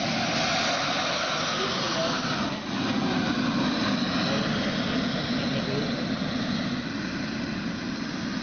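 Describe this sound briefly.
Twin JetCat P80 model jet turbines of a large RC Bombardier CRJ 200 running on the ground with a loud, steady whine.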